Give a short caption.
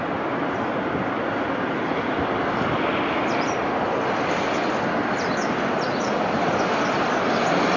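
Airbus A380 on final approach, its four jet engines a steady rush that grows slowly louder as the aircraft comes nearer.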